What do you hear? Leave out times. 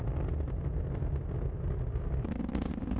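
SpaceX Falcon 9 rocket launch heard from the viewing area.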